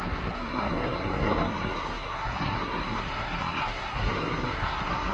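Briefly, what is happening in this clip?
Honda Foreman 520 ATV engine running steadily under way on a dirt trail.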